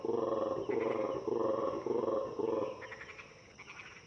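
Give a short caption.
Mantled guerezas (black-and-white colobus monkeys) roaring.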